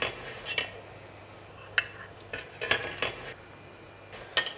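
Metal spoon clinking against a porcelain plate and the rim of a stainless steel pot as soft tofu is pushed off the plate into boiling soup: several sharp clinks, the loudest near the end, over a steady low hum.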